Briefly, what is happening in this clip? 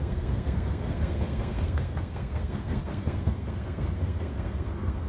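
Freight cars of a manifest train rolling past close by: a loud, steady rumble of steel wheels on rail.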